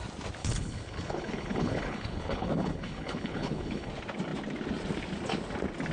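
Wind buffeting the microphone over a rumble and scattered knocks from a dirt bike moving along a rough trail, with a short hiss near the end.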